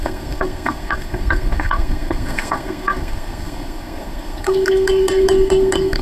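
A metal spoon stirring coffee in a metal bottle and clinking against its walls. A run of light clinks is followed, after a short pause, by a quicker run of about seven clinks a second that sets the bottle ringing.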